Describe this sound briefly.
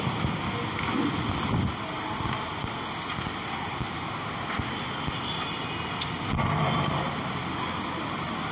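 Steady room noise in a hall, broken by scattered short clicks and knocks.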